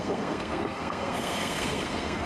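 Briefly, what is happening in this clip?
English Electric Class 37 diesel locomotive running past hauling coaches.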